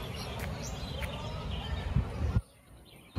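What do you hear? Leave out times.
Outdoor background noise with small birds chirping and a few faint clicks.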